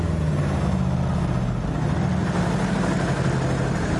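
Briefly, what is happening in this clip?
Engine of an Argo-based replica Tetrarch tank running steadily as the tracked vehicle drives and turns slowly.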